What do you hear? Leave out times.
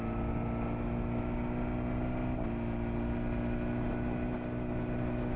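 BMW S1000RR's inline-four engine running under way, its note holding fairly steady with a few small shifts.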